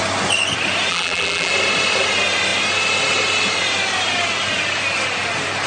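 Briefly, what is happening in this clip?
Metal lathe running and cutting steel bar stock for a truck wheel stud, with a steady machining noise.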